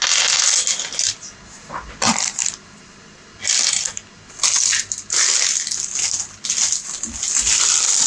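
Thin plastic zip bag crinkling in repeated bursts as a hand rummages in it, with the game chips inside shifting and clicking. The rustling grows denser toward the end.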